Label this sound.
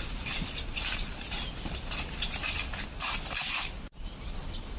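footsteps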